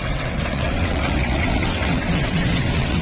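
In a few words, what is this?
diesel train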